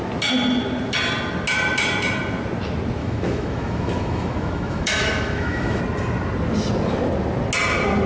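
A series of sharp clicks, each with a brief ring: a few in quick succession early on and single ones later, over a low background murmur.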